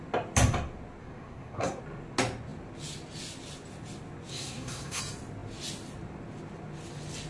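Light clinks and clatters of kitchen utensils, about ten separate short knocks at irregular intervals. Near the end, seeds are sprinkled into an empty non-stick frying pan on a gas stove.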